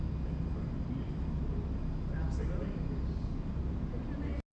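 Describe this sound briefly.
Open-air ambience: a steady low rumble with faint, indistinct background voices.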